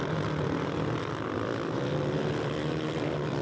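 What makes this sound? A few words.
ATV engine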